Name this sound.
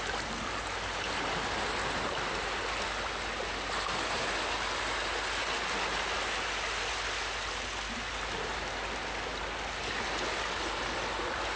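waves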